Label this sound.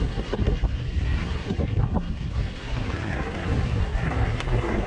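wind noise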